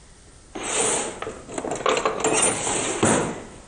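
Scraping and clattering on a floured kitchen work counter as utensils are handled, lasting about three seconds, with a few sharper knocks and the loudest near the end.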